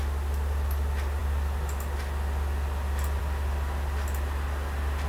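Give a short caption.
Computer mouse clicking several times at irregular intervals over a steady low hum.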